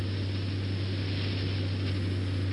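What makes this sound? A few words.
combine harvester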